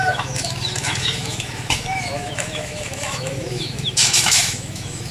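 A rooster crowing right at the start, followed by chickens clucking, with a short rasping noise about four and a half seconds in.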